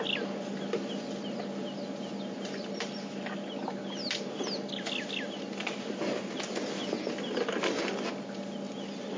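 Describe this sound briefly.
A bird calling repeatedly in runs of short, quick descending whistles over a steady low hum.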